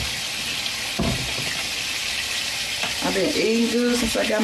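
Beef burger patties frying in a griddle pan, with a steady sizzle. Two knocks come at the start and about a second in.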